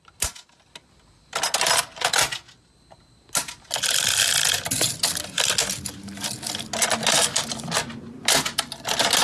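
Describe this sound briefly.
Metal clicks, clacks and rattles of a Maxim 1910 machine gun being loaded.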